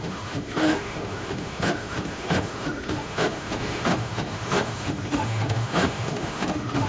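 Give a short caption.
HP Officejet Pro L7580 inkjet all-in-one printer printing.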